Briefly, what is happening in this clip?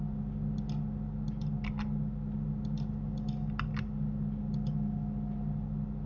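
Irregular clicks of a computer mouse and keyboard, some in quick pairs, as someone works at a computer. A steady low electrical hum runs underneath.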